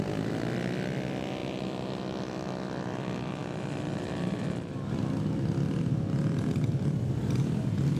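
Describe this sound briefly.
Tuned drag-racing motorcycle engines revving hard, their pitch sweeping up and down several times.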